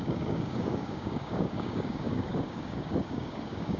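Wind buffeting the microphone in uneven gusts over the wash of the sea and surf.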